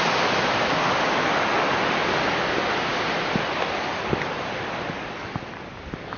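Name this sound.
waterfall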